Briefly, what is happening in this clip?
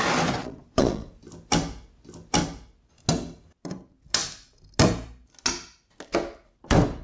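Worn wooden parts of a 1960s Homas foosball table being handled and knocked: a string of wooden knocks, clicks and taps.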